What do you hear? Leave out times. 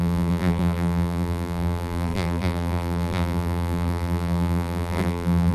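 Heavy diesel engine of a working excavator running steadily, with a few short sharp knocks of metal.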